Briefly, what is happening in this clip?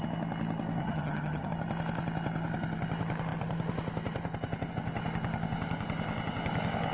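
Helicopter flying overhead: rapid, even rotor chop with a steady engine hum, starting abruptly.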